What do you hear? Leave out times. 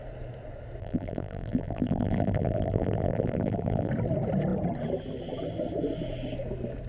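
Underwater sound.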